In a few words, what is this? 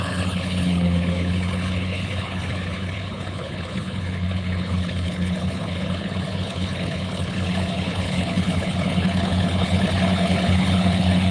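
combine harvester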